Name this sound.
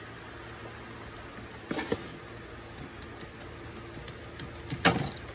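handling parts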